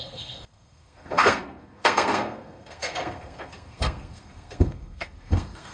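Camping gear being stowed on shelving in a storage shed: swishing handling of bags, then a run of knocks and thumps against the shelves, the loudest crash just before the end.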